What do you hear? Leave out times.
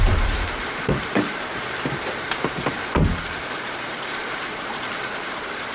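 Rain falling steadily, opening as a loud noise dies away.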